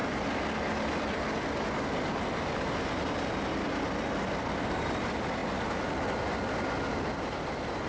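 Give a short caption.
A consist of Alco diesel locomotives passing close by, their engines running with a steady low drone over the noise of wheels on the rails.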